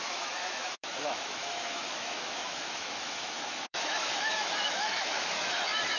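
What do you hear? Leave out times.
White water rushing steadily over and between rock channels of a waterfall.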